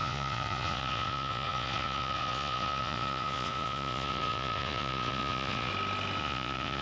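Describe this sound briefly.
Fiat 480 tractor's diesel engine idling steadily, with a constant high whine over the low engine hum.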